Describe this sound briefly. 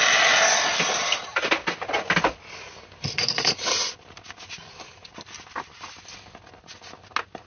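Paper being handled while crafting.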